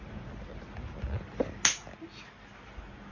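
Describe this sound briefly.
Scissor-type cat claw clippers snipping a kitten's claws.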